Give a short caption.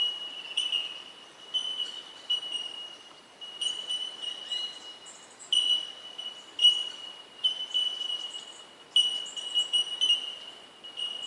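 A chorus of bell miners (bellbirds) calling.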